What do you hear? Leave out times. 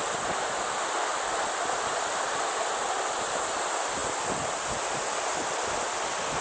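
Waterfall: a steady rush of water pouring down a rock face into its plunge pool.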